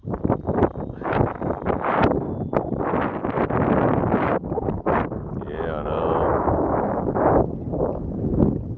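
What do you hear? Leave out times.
Wind buffeting the microphone in gusts, with choppy water slapping and splashing against the hull of a canoe under way on a windy lake.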